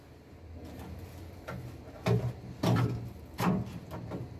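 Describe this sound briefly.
Knocks and clacks of parts and panels being handled inside an open wall-hung combi boiler.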